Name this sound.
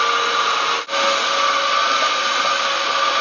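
vacuum cleaner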